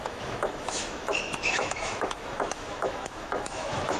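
Table tennis rally: the celluloid ball clicking off the players' rubber-faced paddles and bouncing on the table, roughly two hits a second, over a steady background hall noise.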